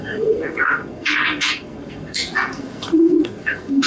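Dry-erase marker writing on a whiteboard: a quick, irregular run of short scratchy strokes and squeaks. A few brief low tones come in between them, the loudest a little after three seconds in.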